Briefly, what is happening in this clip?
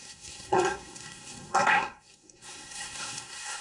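A plastic bag and a thin disposable plastic glove crinkle as frozen potato pieces are picked out and set on a wire oven rack.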